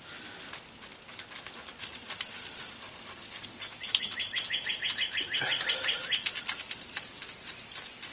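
A songbird sings a rapid run of repeated high chirps for about two seconds midway through, over faint ticking and dabbing from a brush working resin into fiberglass cloth.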